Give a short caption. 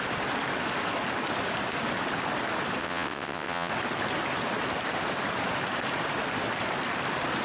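A small brook rushing over rocks: a steady, even rush of running water.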